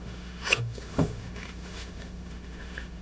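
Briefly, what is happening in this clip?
Paper towel rubbing and wiping inside a fiberglass rocket tube, with soft handling noises and a few short sharp clicks.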